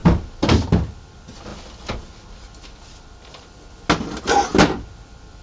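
Plastic toys knocking and rattling against each other and the cardboard box as they are rummaged through and lifted out: a cluster of sharp knocks in the first second, a single one about two seconds in, and another cluster between four and five seconds in.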